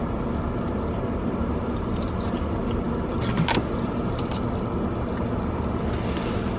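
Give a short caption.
Biting and chewing crispy fried chicken tenders.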